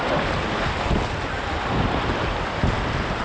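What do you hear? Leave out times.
Whitewater of a river rapid rushing steadily, with wind buffeting the microphone in irregular low thumps.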